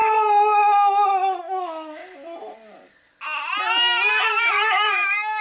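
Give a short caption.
Siberian husky howl-singing in long, wavering calls that glide up and down in pitch.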